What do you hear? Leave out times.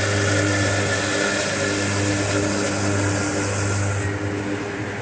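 Remote-controlled four-wheeled mower running as it cuts tall grass and weeds: a steady low hum.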